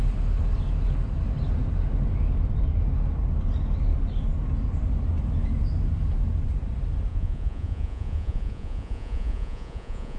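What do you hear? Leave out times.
Car interior driving noise: a steady low rumble of engine and tyres heard inside the cabin.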